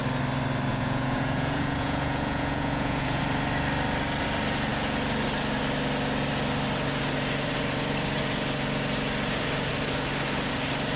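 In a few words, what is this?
boat engine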